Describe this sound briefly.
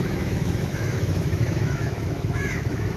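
Small motorcycle engine running steadily while riding, a dense low rumble with a fast flutter.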